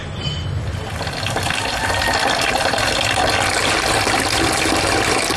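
Water running from a tap and filling a container, growing louder as it goes and cutting off suddenly near the end.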